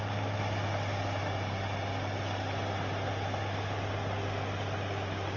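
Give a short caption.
Caterpillar D6R XL bulldozer's diesel engine running steadily under load while clearing brush.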